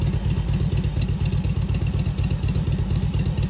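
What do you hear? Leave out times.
A 2003 Harley-Davidson Road King's Twin Cam 88 V-twin idling steadily and loudly through DNA fishtail exhaust pipes.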